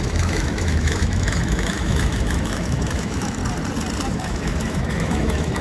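Open-air town-square ambience: a steady low rumble with faint, indistinct voices of passers-by.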